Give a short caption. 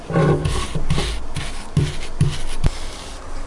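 A metal spoon scraping, spreading and pressing buttered crushed digestive-biscuit crumbs into a lined cake tin for a cheesecake base: a gritty rasping scrape broken by many small irregular taps as the crumbs are packed down and pushed up the edges.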